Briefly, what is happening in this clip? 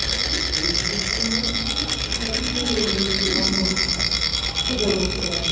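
Several metal chak-pur funnels being rasped with metal rods to trickle coloured sand onto a Tibetan sand mandala: a steady, high-pitched scratchy grating with a ringing edge.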